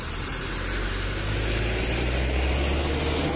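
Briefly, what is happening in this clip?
Trans Jogja city bus driving past close by, its engine a deep steady drone with road and engine noise that grows louder as it passes.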